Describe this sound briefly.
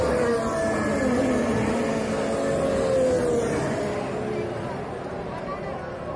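Formula 1 cars' turbocharged V6 engines at high revs, several running at once on the circuit, their notes falling in pitch one after another as they go by or brake.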